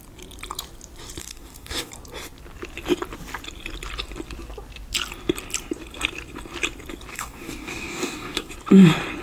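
Chewing of Alfredo-coated lobster meat, with many small mouth clicks. About eight and a half seconds in comes a short vocal sound from the eater that falls in pitch, the loudest moment.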